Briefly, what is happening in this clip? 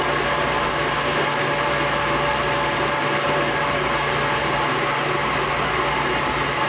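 KitchenAid stand mixer running steadily, its motor and beater churning chocolate pudding mix with milk in the steel bowl.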